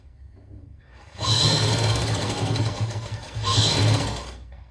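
Sewing machine stitching fast for about three seconds, starting a little over a second in. It eases briefly, surges again and then stops, as a row of folded fabric strips is sewn down.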